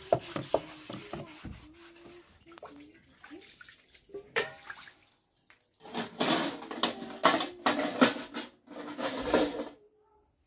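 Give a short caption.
Water running and splashing.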